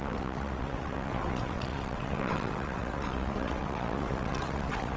Sèvres, France - Barge pontoon
A pontoon makes big noises with the waves on the Seine river.